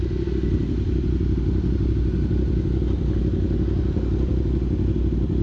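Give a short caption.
Yamaha R1 60th Anniversary's crossplane inline-four through an Austin Racing exhaust, heard from the rider's seat.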